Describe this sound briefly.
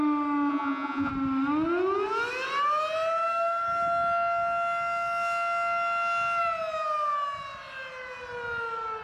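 Federal Signal Model 5 electromechanical warning siren sounding a wail.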